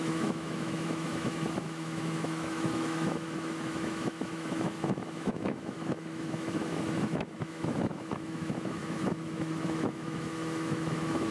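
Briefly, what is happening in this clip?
Motorboat engine running with a steady hum while it tows, over the rush of the churning wake and wind buffeting the microphone.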